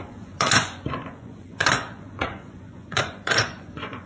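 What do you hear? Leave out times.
Small hard plastic puzzle pieces and beads being picked up, tapped down on a wooden table and clicked into plastic trays.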